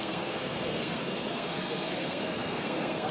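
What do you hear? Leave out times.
A steady, even rushing noise that does not change, with faint voices underneath.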